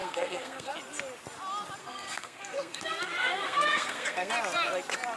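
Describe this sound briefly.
Overlapping voices of players and spectators calling out across the field, none of the words clear, with a few sharp knocks in between.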